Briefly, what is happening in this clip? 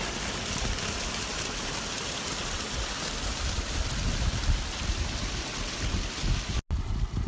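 Stream water running over granite rock, a steady rushing.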